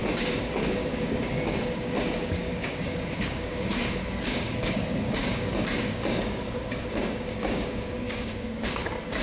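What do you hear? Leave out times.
Electric passenger train running past, its wheels clicking irregularly over rail joints and points, over a steady wheel squeal; the clicks thin out and fade as it draws away.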